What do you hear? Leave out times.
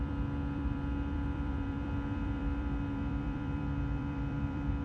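Cabin noise of an Airbus A320-200 in the climb, heard beside its CFM56-5B turbofan engine: a loud, steady drone with a strong low hum and several higher fan tones over rushing air.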